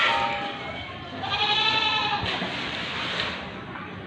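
A goat bleating: a short call just after the start, then a longer call of about a second near the middle that rises and falls in pitch.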